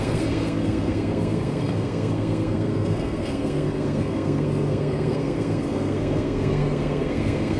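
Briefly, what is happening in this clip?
Metal lathe running steadily, its motor and gearing humming as it turns a steel pipe against the cutting tool.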